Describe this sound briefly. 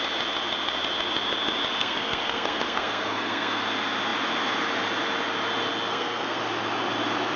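Fendt Favorit 924 tractor working under load as it pulls a land-levelling board through loose soil: a steady engine and drivetrain sound with a high whine over it, and a dense rushing noise of earth being pushed along by the blade.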